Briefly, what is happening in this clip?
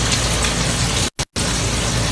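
Catfish frying in hot oil: a faint, steady sizzle, broken by many brief dropouts in the audio.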